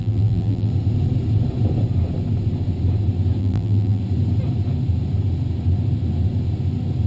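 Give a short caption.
Steady low rumble of airflow and buffeting in the cockpit of an LS8-18 sailplane climbing on aerotow.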